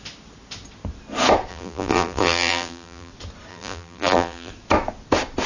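Chef's knife cutting an aubergine into wedges on a wooden chopping board: about six knocks of the blade on the board at uneven intervals, two followed by a short scraping rasp.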